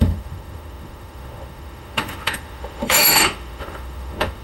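Small metal tools and parts clinking while a workpiece is set in a mini lathe's chuck: a dull knock at the start, a few light clicks, then a short bright metallic jangle about three seconds in.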